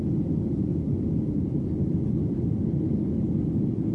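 Steady, low cabin noise of a Boeing 737-700 in flight, heard from a window seat over the wing: the rush of air past the fuselage and the drone of its CFM56-7B engines, unchanging throughout.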